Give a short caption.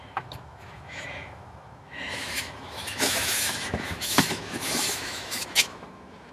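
Domestic cat meowing faintly a few times.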